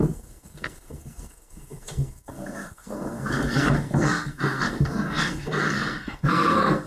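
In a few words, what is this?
puppy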